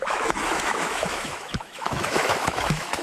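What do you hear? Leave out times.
A hooked blue catfish thrashing in the shallows at the water's edge, splashing hard.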